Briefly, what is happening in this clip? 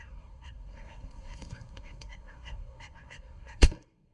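Geese honking overhead in a run of short repeated calls.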